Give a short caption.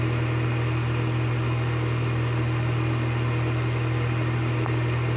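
A steady low hum with an even hiss over it, unchanging throughout.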